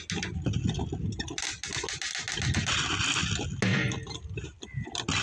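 Two yoked bulls running round a dirt pit: an irregular clatter of hooves and harness, with a few louder knocks.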